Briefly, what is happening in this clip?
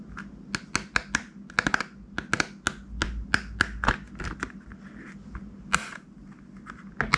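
Hands kneading and pressing slime, making irregular sticky clicks and pops.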